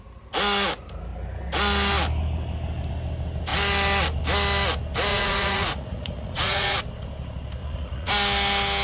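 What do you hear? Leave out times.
Milwaukee M12 Fuel hammer drill/driver driving a hex-head screw into a wooden block through a hex socket bit, in drill mode with the clutch no longer slipping.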